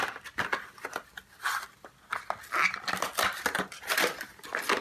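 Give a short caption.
Cardboard-and-plastic toy blister pack being torn open and crinkled by hand in irregular spells of tearing and crackling.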